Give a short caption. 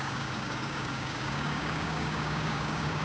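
Caterpillar 4.4-litre diesel engine of a Kershaw Skytrim 75XT tracked tree trimmer running fast.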